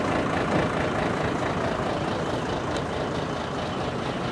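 Large truck diesel engine idling steadily.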